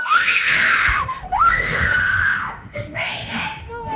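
Children screaming with excitement: three long, high screams, the last one shorter.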